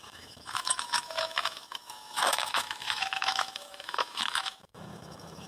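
Close rustling and crunching in quick, irregular bursts for about four seconds, with a few brief faint tones mixed in. It cuts off abruptly about five seconds in.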